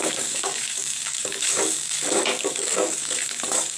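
Metal spatula scraping and knocking against a metal pan, about two strokes a second, stirring crumbled fish in oil over a steady sizzle.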